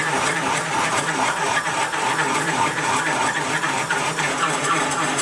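Slitting saw on a Sieg milling machine cutting a slot into a steel workpiece: the spindle runs steadily while the saw teeth give a fast, fine ticking.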